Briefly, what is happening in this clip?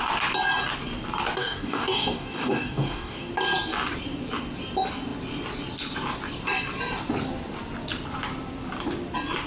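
Metal spoon clinking against a ceramic plate and a glass bowl in scattered clusters of sharp taps, with soft chewing in the quieter stretches between.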